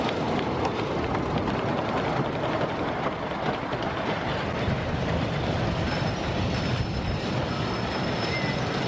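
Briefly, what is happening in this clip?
A Custom Coasters International wooden roller coaster train rolling along its wooden track out of the station and up the lift hill, a steady heavy rumble with a run of faint clicks.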